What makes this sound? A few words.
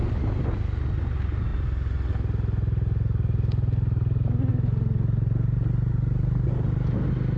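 motorcycle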